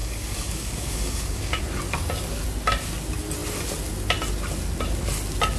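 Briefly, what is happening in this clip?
Wooden spatula stirring broken wheat and vegetables in hot oil in a pressure cooker, scraping along and knocking against the metal pot about a dozen times with short ringing clicks.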